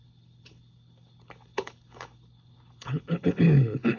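A man drinks from a plastic water bottle with a few faint clicks, then about three seconds in clears his throat harshly in a couple of rough bursts falling in pitch: the lingering cough and sore throat he is getting over.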